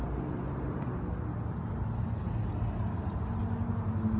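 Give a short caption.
Diesel locomotives of an approaching intermodal freight train, their engines giving a steady low rumble.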